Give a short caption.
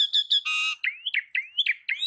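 Small songbirds of several kinds chirping, trilling and whistling in quick succession, the calls overlapping and following one another without pause: a bird-lure call recording for small birds.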